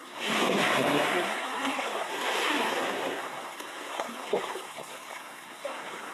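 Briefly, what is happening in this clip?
Water lapping and splashing.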